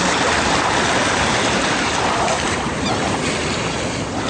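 Steady hiss of gentle surf washing along the shore.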